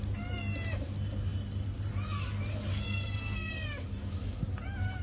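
Cats meowing: three high-pitched meows a couple of seconds apart, each falling slightly in pitch, over a steady low hum.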